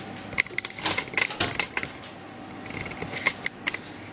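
A run of sharp, irregular clicks and knocks as a metal loaf tin is set down on a wooden cutting board and the oven door is shut.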